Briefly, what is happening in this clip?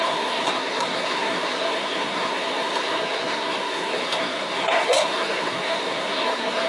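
Steady rushing of a shallow river flowing over rocks.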